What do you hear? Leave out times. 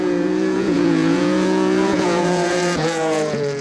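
Rally car engine under hard acceleration, its pitch climbing and dropping again and again through gear changes.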